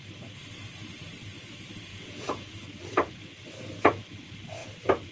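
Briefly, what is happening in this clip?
Kitchen knife slicing bitter gourd on a cutting board.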